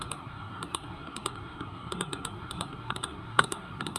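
Quick, irregular light clicks of a computer mouse, several a second, some in close pairs, as images are stepped through one by one in an image viewer.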